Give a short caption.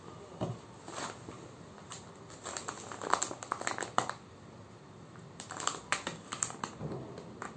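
Clear plastic packaging crinkling in irregular bursts as a folded cloth garment is pressed and handled on it.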